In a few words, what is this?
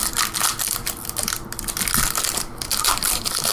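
card pack wrapper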